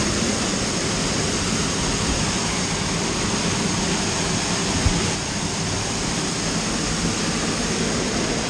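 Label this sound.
waterfall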